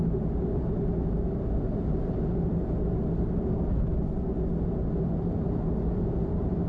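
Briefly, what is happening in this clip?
A car cruising at steady expressway speed: constant tyre and engine noise with a steady low drone.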